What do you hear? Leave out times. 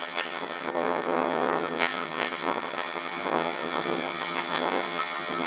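Passenger train running, heard from an open carriage window: wheels clatter over the rail joints over a steady rumble.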